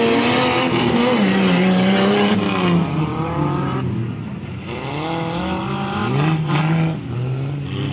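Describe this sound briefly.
Offroad buggy engine revving up and down again and again.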